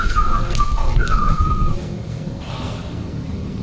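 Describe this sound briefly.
A person whistling a short tune, the notes stepping down in pitch and ending on a falling slide, over knocking and a low rumble.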